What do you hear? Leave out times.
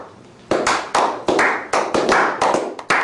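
Slow clap.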